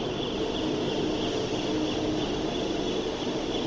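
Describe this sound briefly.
Industrial furnace plant running: a loud, steady machinery drone with a constant high whine over a low rumble.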